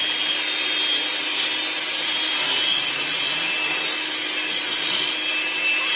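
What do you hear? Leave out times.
Table saw running steadily as thin wooden strips are ripped through it.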